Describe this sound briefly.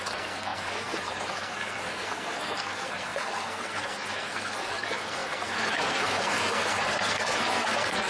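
Forest stream running steadily.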